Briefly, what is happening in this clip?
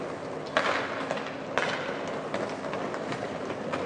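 Inline skate wheels rolling on the rink floor in a steady rumble.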